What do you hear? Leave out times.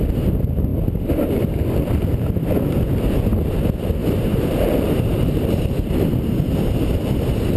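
Steady wind rush on the microphone during a fast downhill run on a groomed slope, mixed with the hiss and scrape of sliding on packed snow.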